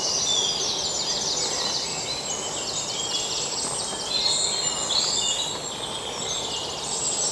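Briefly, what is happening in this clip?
Small birds chirping and trilling continuously and faintly, many short high calls overlapping.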